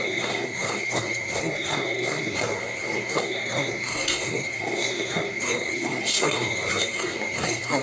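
Milk squirting by hand from a Jersey cow's teats into a plastic bucket, in quick regular spurts about two or three times a second. Crickets chirp steadily behind, with short trills repeating about once a second.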